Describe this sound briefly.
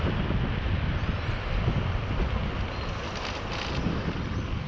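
Wind buffeting the microphone of a camera riding on a moving bicycle.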